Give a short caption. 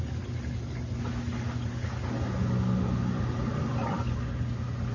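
Consul 13 kg top-load washing machine spinning a heavy load of wet towels.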